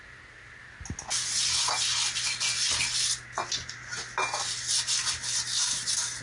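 Scrub brush scrubbing a wet copper cup just lifted from the pickle bath, in quick uneven rubbing strokes that start about a second in and cut off suddenly near the end.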